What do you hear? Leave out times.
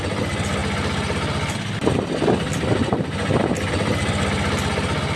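Auto-rickshaw's small engine idling with a fast, even chug.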